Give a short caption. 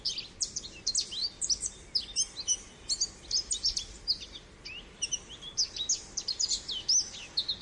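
Small birds chirping.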